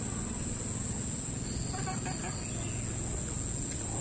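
Outdoor ambience: a steady high-pitched insect trill over a low trickle of stream water, with a few faint animal calls about halfway through.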